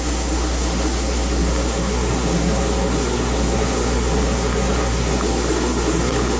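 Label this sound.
mains hum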